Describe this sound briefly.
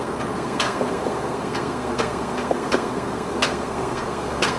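Marker pen writing on a whiteboard: faint, irregular short taps and squeaks of the pen strokes.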